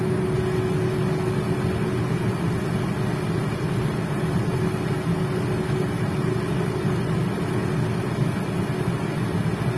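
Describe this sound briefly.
Induction cooktop running with a steady hum and a constant tone, most likely its cooling fan, over chicken cooking in a covered pan.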